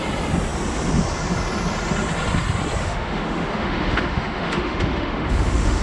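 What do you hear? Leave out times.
Aerosol spray paint can hissing in two long sprays as yellow fill is laid on a wall, with a short pause and a few light clicks between them, over a steady low rumble.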